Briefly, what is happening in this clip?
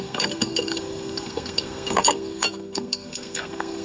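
Light, irregular clicks and taps of a mosquito coil being handled and fitted onto the metal pin of a wooden coil holder on a wooden table.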